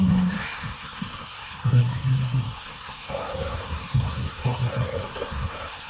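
Sugar syrup boiling hard in a non-stick kadai, a faint steady bubbling and fizzing. The syrup is still cooking toward the one-string stage.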